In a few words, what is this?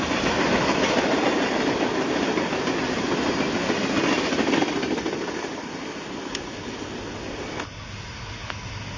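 freight train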